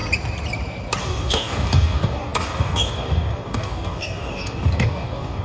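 Badminton play: several sharp racket-on-shuttlecock hits at irregular intervals, mixed with short high squeaks of sports shoes on the wooden court floor, in a large sports hall.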